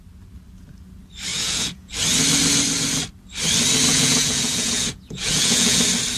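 Cordless drill boring a small pilot hole in a thin wooden strip to keep the wood from splitting. It runs in four bursts with short pauses between them, the motor pitch rising as each burst spins up.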